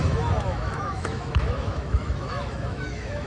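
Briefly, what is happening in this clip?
Aerial fireworks shells bursting overhead.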